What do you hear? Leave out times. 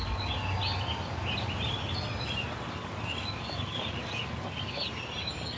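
Birdsong chirping over a low, sustained drone in the dance's soundtrack.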